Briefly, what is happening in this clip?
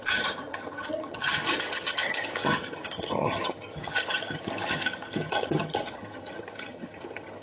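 Metal electrical box clinking and scraping against the wood as gloved hands work it into a hole cut in the floor: irregular clicks and knocks.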